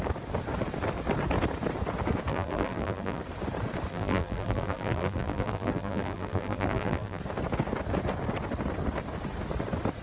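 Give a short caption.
Sea Ray 650 Fly motor yacht running fast on plane: steady engine and water rush, with wind buffeting the microphone throughout.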